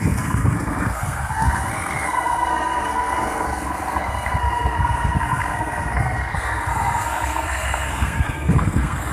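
A two-wheeler's small engine runs steadily at low riding speed, with wind rumbling on the microphone and a brief louder gust near the end.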